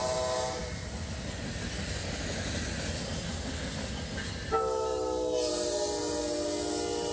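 Amtrak locomotive's multi-chime air horn: one blast cuts off within the first second, and a second long blast starts a little past halfway. The train's low running rumble continues underneath.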